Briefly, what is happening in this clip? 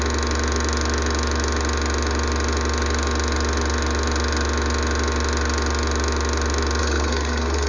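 Film projector running with a steady mechanical whirr over a low hum.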